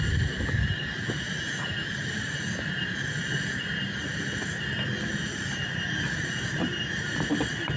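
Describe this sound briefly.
Steady shrill insect chorus, a high drone with a regular pulse in its highest part.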